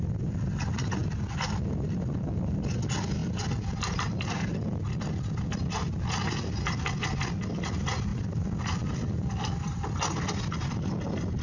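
CAT 320D excavator's diesel engine running steadily under load, with irregular clatter and scraping as the steel bucket digs through broken rock.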